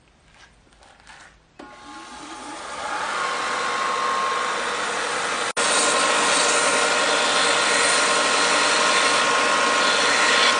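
A bench-top belt-and-disc sander starts about a second in and builds to a steady whine. A wooden fish-decoy blank is then held against the running belt, adding a loud, steady sanding hiss over the motor.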